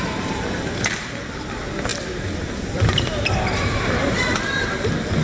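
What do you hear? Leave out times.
A long badminton rally.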